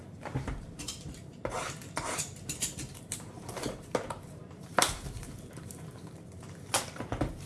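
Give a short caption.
Cardboard trading-card box being handled on a cloth playmat: scattered taps, scrapes and rustles as the box is set down, its lid opened and the foil-wrapped pack slid out.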